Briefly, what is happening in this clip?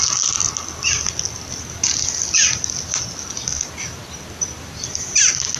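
Shiba puppy nosing and rooting in the grass: soft, scattered rustles and crunches that come in short irregular clusters, with quieter gaps between.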